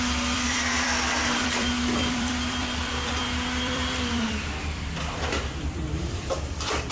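A small motor running with a steady hum that glides down and stops about four and a half seconds in, followed by a few sharp knocks.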